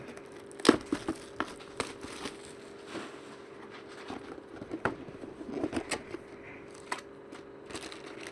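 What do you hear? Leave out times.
Hands opening a sealed trading card box and handling foil card packs: crinkling foil wrappers, tearing cardboard and paper, and sharp taps in irregular bursts. A faint steady hum runs underneath.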